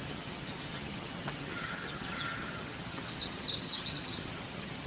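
Insects droning in one steady, high-pitched note, with a few short bird chirps about three to four seconds in.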